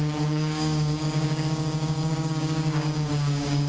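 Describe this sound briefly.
The six brushless motors and 10-inch propellers of a DJI Naza-M Y6 multirotor hovering, heard from the camera on the airframe: a loud, steady propeller hum with a thin high whine, its pitch wavering slightly as the motors adjust.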